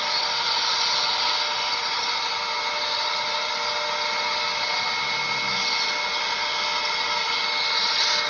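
Steady hiss of dental surgical suction with a constant hum of operatory equipment; the hiss grows briefly louder near the end as the suction tip is held in the mouth.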